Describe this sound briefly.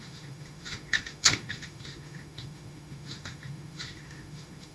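Irregular sharp clicks and ticks of plastic Lego Technic gears and parts in an unmotorized model mobile crane, worked by hand to move its boom.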